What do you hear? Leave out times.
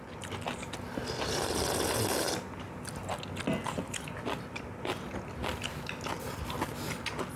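People eating cold bean-broth noodles. There is slurping of noodles and broth with chewing, and small clicks of chopsticks against stainless steel bowls throughout. A few longer slurps stand out.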